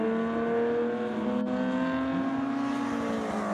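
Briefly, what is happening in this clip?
Ferrari 250 GT SWB 'Breadvan' V12 racing engine at full throttle on track.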